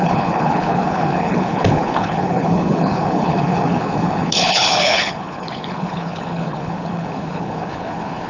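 Water poured from a plastic bottle into a titanium camping pot on a gas canister stove: a short, loud splashing pour about four and a half seconds in. A single sharp click comes about one and a half seconds in, over steady background noise.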